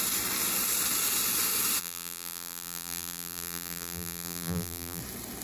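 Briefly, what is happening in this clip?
Pancake batter sizzling as it is poured into a hot frying pan.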